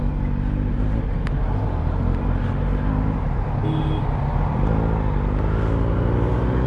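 Kawasaki Ninja ZX-10R's inline-four engine running steadily at low revs as the bike pulls away slowly.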